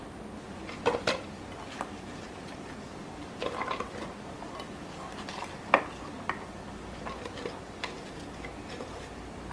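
Kitchen utensils and dishes being handled: a scattered run of small clicks and knocks, with the sharpest knocks about a second in and about six seconds in.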